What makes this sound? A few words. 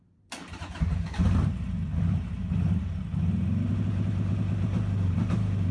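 motorcycle engine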